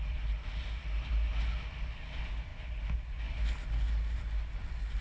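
Wind buffeting the camera microphone: a heavy, steady low rumble with a faint hiss above it.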